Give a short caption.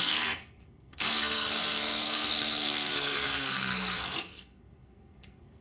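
DeWalt DCF840 cordless impact driver driving a 6-inch TimberLOK screw into stacked lumber.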